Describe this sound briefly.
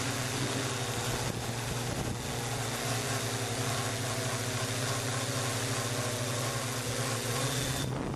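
Multirotor drone's electric motors and propellers whirring steadily, heard from the camera riding on the drone.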